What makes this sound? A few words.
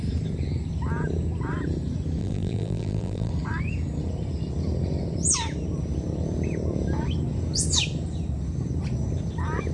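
animal calls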